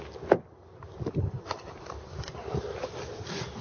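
A car door being opened and a person getting into the driver's seat of a 2013 Dodge Dart: a few sharp clicks and knocks, the loudest about half a second in, then scattered softer knocks and rustling.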